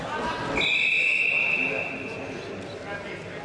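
Referee's whistle blown once about half a second in, a steady shrill tone held for about a second and a half, stopping the action after a throw. Voices murmur in the hall before and after it.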